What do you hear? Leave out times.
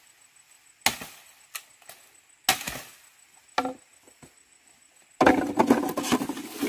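Irregular sharp knocks and cracks, scattered and uneven.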